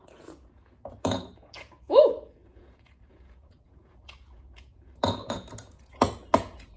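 Someone eating cereal: a metal spoon clinking and scraping against a ceramic bowl, with chewing between mouthfuls. The clinks come scattered at first and bunch together in the second half.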